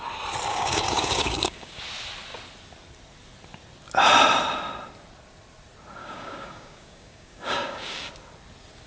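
A person's breathy exhalations and sighs, several in a row with pauses between, the loudest a little over three and a half seconds in.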